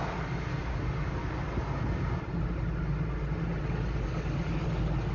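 Steady low rumble of car engine and tyre noise on the road, with no distinct events.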